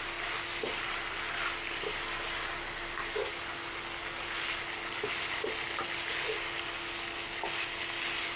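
Wooden spatula stirring shredded chicken and onion in a non-stick frying pan over a faint sizzle, with scattered light taps and scrapes of the spatula against the pan. A faint steady hum runs underneath.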